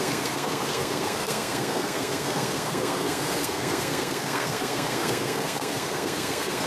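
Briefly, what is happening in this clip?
Steady rushing noise, like flowing water, with faint scattered clicks as boiled crab shell is picked apart by hand in a clay pot.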